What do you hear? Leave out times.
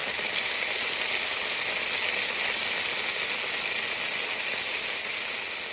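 Igado, pork and liver in a soy-based sauce, sizzling in a pan.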